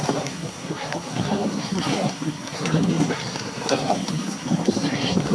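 A racing rowing eight passing close by, its oar blades splashing and churning the water stroke after stroke, with wind on the microphone and indistinct shouted calls. A single sharp click about three and a half seconds in.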